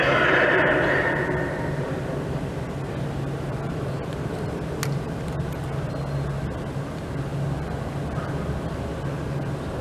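Room tone of a large indoor hall: a steady low hum with a hiss that fades away over the first two seconds, and a single faint click about five seconds in.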